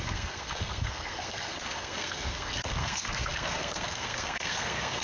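Stream water running steadily, with a few light clicks and taps scattered through as ingredients are handled in a wooden mortar.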